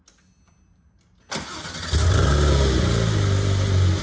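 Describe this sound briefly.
Porsche 911 GT3 RS 4.0's naturally aspirated 4.0-litre flat-six being started.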